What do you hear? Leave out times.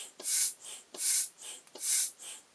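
Foot pump inflating a vinyl beach ball through a hose.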